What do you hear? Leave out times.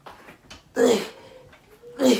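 A man panting hard and out of breath from leg exercise to failure.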